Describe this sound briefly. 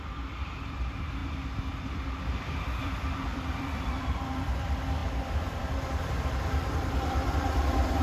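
Diesel freight locomotives led by NS 8099, a GE ES44AC, approaching with a steady low engine drone that grows louder throughout.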